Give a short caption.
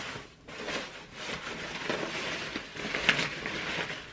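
Plastic protective wrap crinkling and rustling as it is pulled off a new iMac, with irregular crackles throughout.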